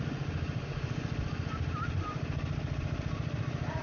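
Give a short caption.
A small engine running steadily, with a rapid, even low thumping.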